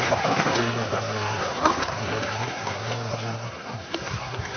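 Sea water washing and trickling against shoreline rocks, with a low steady hum that comes and goes three times in the middle.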